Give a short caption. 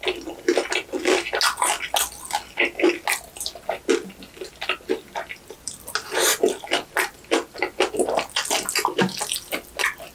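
Close-up eating sounds of jjajang ramen.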